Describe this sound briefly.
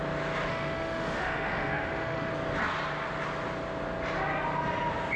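Ice hockey rink sound: a steady hum underneath, with skates scraping on the ice in short hissy bursts and distant players' shouts.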